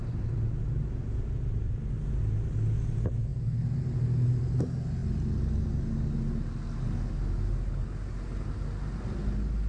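Steady low rumble of a road vehicle's engine and road noise while moving.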